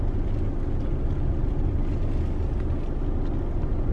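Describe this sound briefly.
Steady low rumble of a car in motion.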